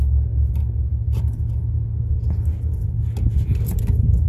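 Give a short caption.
Small plastic wiring-harness connectors clicking and rattling as an occupant-classification-sensor emulator's plug is handled and pushed into the seat connector. The clicks are short, sharp and irregular, heard over a steady low rumble, and there is no clear latching snap.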